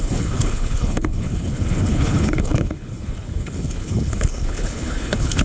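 Wind buffeting the microphone of a camera mounted on a mountain bike riding fast down a dirt trail, a steady low rumble, with the bike rattling and knocking sharply over bumps several times.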